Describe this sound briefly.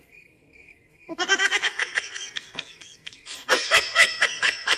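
Crickets chirping in a steady pulsing rhythm.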